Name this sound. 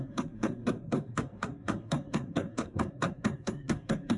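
hammer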